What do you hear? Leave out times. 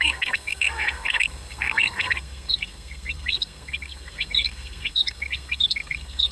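Male quail (batair) calling: quick, short chirping notes repeated over and over, at times crowding into dense runs. A steady low hum runs underneath.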